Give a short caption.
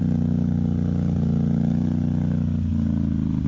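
Off-road vehicle engine running under way, its pitch rising and falling gently with the throttle.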